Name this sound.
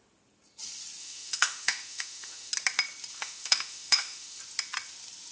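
frying food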